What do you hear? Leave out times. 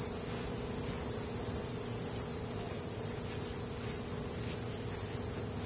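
Steady, high-pitched buzzing drone of cicadas singing, unbroken throughout, over a faint low hum.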